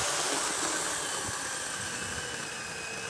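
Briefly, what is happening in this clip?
Hyper Tough 14-inch electric chainsaw cutting through a dead but still solid pine log, its motor whine sagging and recovering in pitch under load.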